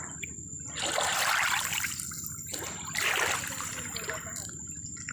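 Small waves lapping and washing over stones at the shoreline, two swells of sloshing about two seconds apart over a low steady rumble of water, with a faint steady high-pitched tone underneath.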